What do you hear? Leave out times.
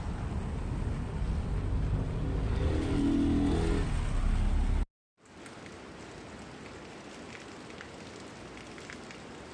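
Heavy rain pouring onto wet pavement and ground.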